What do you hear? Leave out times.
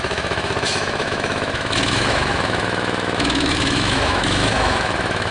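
Small gasoline go-kart engine running after a carburetor cleaning and a raised idle. It is revved up in several surges and bogs down a little under throttle.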